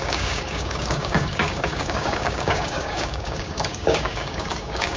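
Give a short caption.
Thick cream sauce bubbling in a pan while a wooden spoon stirs through it, with a few light taps of the spoon against the pan.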